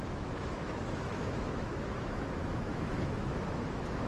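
Wind rumbling steadily on the microphone over the wash of sea surf.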